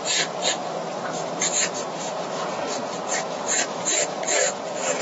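Pencil scratching across watercolour sketchbook paper in a series of short, separate sketching strokes with brief pauses between them.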